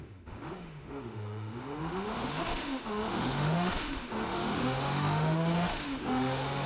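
Car engine revving and accelerating through the gears, its pitch climbing and dropping back at each shift, fading in and growing louder.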